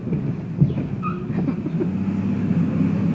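Car running steadily on the road, heard from inside the cabin: a steady engine and road hum, with a couple of sharp knocks or rattles about half a second and just over half a second in.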